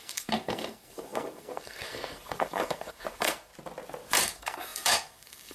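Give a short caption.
Irregular clicks, cracks and scrapes of glued, stapled wooden door casing being pried and broken off the door jamb with a putty knife and by hand. A few sharp knocks stand out.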